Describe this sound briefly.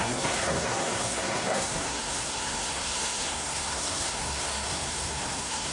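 LMS Fowler 4F 0-6-0 steam locomotive standing, hissing steam steadily.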